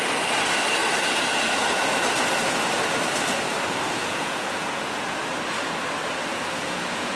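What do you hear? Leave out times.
KRL Commuter Line electric train passing close by.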